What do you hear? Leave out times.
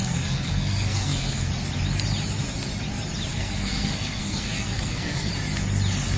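Rural outdoor ambience: scattered short bird chirps and a faint steady high insect pulsing over a low rumble.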